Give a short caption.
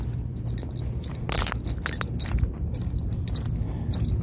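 Metal chain collar and leash hardware on a walking pit bull jingling and clinking irregularly.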